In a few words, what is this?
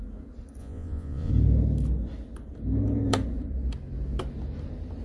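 screwdriver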